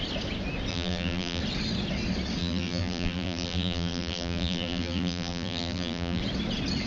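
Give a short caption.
Forest ambience: many small birds chirping and twittering throughout, over a steady background hiss.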